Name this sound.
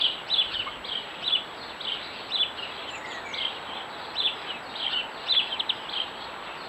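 songbird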